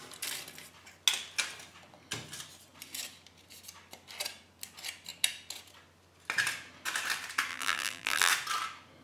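Kinder Surprise chocolate egg being handled and unwrapped: the foil wrapper crinkling, with sharp clicks and rattles, busiest in the last few seconds.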